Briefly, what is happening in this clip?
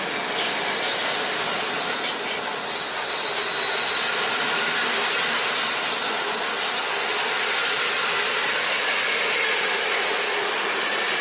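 Passenger coaches of a long PKP Intercity train rolling past on the rails: steady wheel-and-rail noise with clickety-clack over the joints.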